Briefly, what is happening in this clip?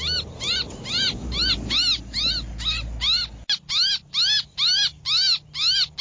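Bird-lure recording of a young bird's distress calls.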